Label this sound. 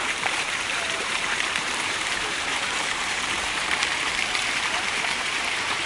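fountain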